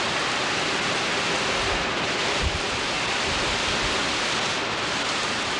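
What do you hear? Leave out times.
Heavy hurricane rain pouring steadily in torrents onto the woods, a dense unbroken hiss.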